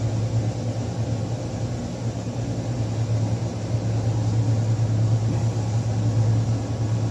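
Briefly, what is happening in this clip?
A steady low hum.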